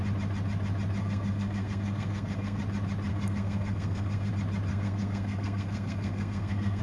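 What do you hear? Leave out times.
Samsung front-loading washing machine running its prewash spin with an unbalanced load.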